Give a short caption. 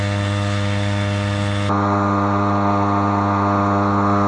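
Small outboard motor running at a steady speed, an even droning hum heard from a kayak being towed behind the boat.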